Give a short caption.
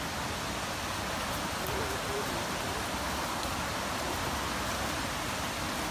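Steady, even rush of running water, the continuous noise of a nearby waterfall and stream.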